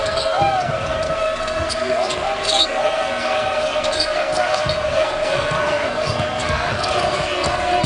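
Basketball arena crowd noise with a steady droning tone running under it, a basketball being dribbled on the hardwood, and short high sneaker squeaks on the court.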